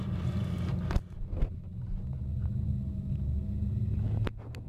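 Boat motor running steadily with a low rumble, a few sharp knocks about a second in and near the end.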